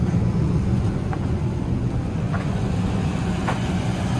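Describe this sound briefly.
Nissan Titan's 5.6-litre V8 idling steadily with a low hum.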